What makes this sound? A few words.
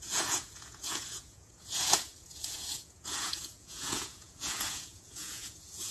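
footsteps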